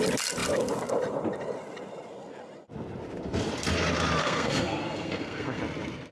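Dirt and gravel spraying and crunching under an electric off-road buggy's tyres as it tears past, with sharp cracks of flung stones. The noise cuts off abruptly about three seconds in and again near the end, with a second stretch of tyre-and-dirt noise between.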